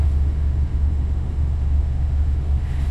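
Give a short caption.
Steady low rumble of a pickup truck heard from inside its cab, the vehicle's running noise.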